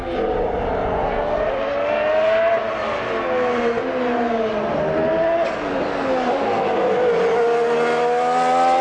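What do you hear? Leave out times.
Ferrari Formula 1 cars' 1.6-litre turbocharged V6 hybrid engines going past at speed, several passes in a row. Engine pitch climbs in steps through upshifts and drops on braking and downshifts. The note falls away as each car passes.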